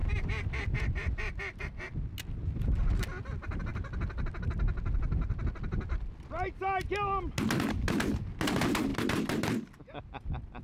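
Mallard duck calling in rapid chattering runs, then a short series of falling quacks. About seven seconds in, a quick volley of several shotgun blasts follows, with low wind rumble on the microphone throughout.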